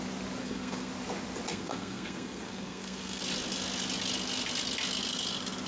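Two sharp clicks just under one and a half seconds in, then a small hobby servo motor whirring for about two and a half seconds as it swings a model train order semaphore blade up to horizontal, with a click partway through.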